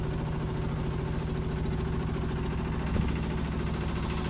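Engine on a bagang lift-net fishing boat running steadily at a constant speed, with an even low throb, and a single light knock about three seconds in.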